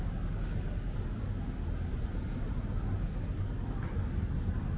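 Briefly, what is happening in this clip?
Urban street ambience: a steady low rumble of traffic with people's voices talking in the background.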